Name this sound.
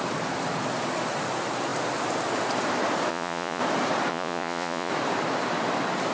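rain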